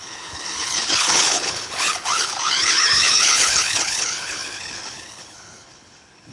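Kyosho Optima RC buggy's Dynamite 15-turn 540 brushed electric motor and drivetrain whining as the car speeds past on dirt, the pitch wavering up and down with the throttle. The whine swells as the car comes close, then fades as it drives away.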